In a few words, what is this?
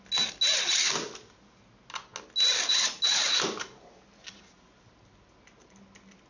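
power drill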